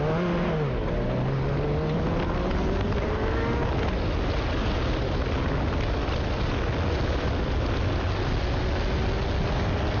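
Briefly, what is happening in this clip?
Kawasaki Ninja 900 inline-four motorcycle engine powering a go-kart, accelerating hard through the gears.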